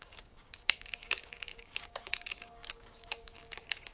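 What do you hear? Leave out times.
A screwdriver backing small screws out of a plastic instrument-cluster housing: a run of small, irregular clicks and ticks of the driver tip, the screws and the plastic case being handled.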